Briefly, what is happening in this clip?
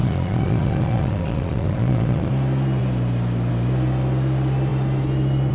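Compact farm loader's engine running steadily as the loader pushes manure with its scraper blade.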